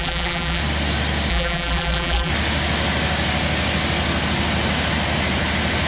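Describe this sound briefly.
Large vertical band sawmill running and sawing a log: a steady deep machine hum.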